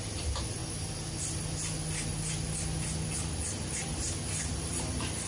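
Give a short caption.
Light metallic clicks and scratches as an oil pump pickup tube is worked by hand into the oil pump housing.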